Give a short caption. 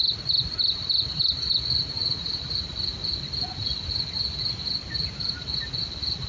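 An insect calling.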